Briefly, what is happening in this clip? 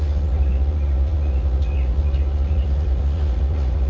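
Steady low room hum with faint, scattered clicks and taps from a connecting rod and piston being handled on a workbench.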